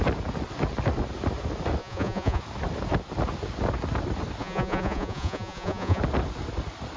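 Wind buffeting the microphone aboard a moving boat, in irregular low gusts over a steady rush of air and water.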